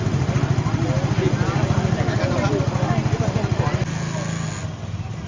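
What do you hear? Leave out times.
Several people talking at the scene over a steady low engine hum with a rapid even pulse.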